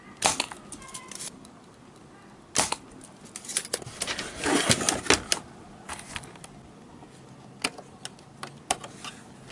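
Irregular sharp clicks, taps and scraping of metal tools on a television circuit board as an IC chip is desoldered and pried out with a screwdriver.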